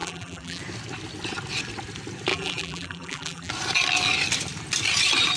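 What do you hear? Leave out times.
Water and chicken masala at a rolling boil in a large aluminium pot, bubbling and splashing.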